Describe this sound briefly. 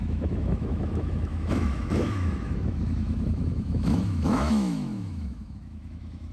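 2013 Yamaha YZF-R1's crossplane inline-four running through a Two Brothers aftermarket exhaust.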